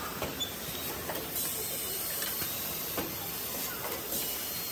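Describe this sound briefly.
Automatic cube-wrapping and carton film-wrapping packaging machinery running.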